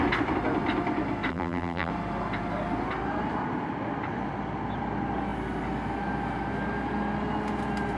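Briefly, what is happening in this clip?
Builtrite 88-TM truck-mounted loader running, its hydraulics whining steadily and shifting pitch as the boom moves. The grapple crushes and snaps brush, with two spells of crackling, breaking branches.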